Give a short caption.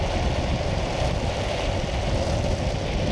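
Steady wind rushing over a handlebar-mounted camera's microphone, mixed with wheels rolling on asphalt, as a speed trike coasts downhill at speed.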